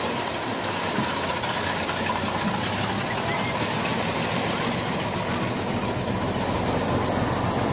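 Vintage fire engines driving slowly past, engines running steadily, over a constant background of crowd noise.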